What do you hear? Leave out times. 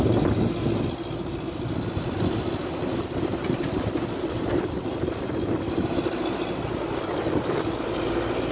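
Diesel engines of a wheeled excavator and a dump truck running steadily while the excavator swings and dumps garbage into the truck bed.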